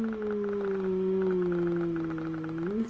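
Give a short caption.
A woman's long, drawn-out vocal coo of delight.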